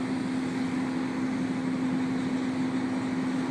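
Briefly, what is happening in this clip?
Combine harvesters' diesel engines running steadily in a continuous drone.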